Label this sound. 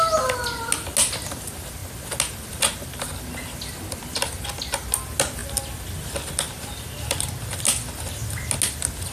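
rooster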